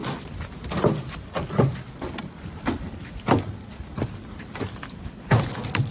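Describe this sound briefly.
Footsteps of a hiker walking a woodland trail.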